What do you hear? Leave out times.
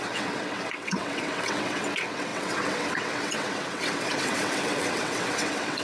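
Broth simmering around browned chicken pieces in an Instant Pot's stainless steel inner pot on the sauté setting, a steady liquid sizzle. Over it come scattered clicks and scrapes of a wooden spoon deglazing, working the browned bits off the bottom of the pot.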